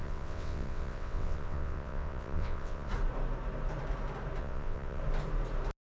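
Steady low rumble inside an elevator car, with a few faint clicks, as its doors close behind the rider. The sound cuts off suddenly near the end.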